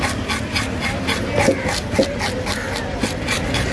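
Wooden fish scaler scraping the scales off a red grouper in quick rasping strokes, about five a second, with a few duller knocks against the fish and the block.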